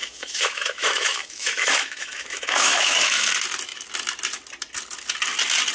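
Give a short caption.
Cardboard boxes of 9mm ammunition being torn open and crumpled, with loose brass cartridges tipped from their trays clinking onto a pile of rounds in a metal ammo can. The rustling and clinking come in uneven handfuls.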